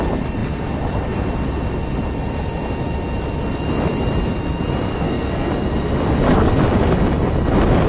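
Wind buffeting the microphone over the low rumble of a vehicle travelling along a bumpy dirt track, with a faint steady high whine over the first half. About six and a half seconds in it turns louder and rougher.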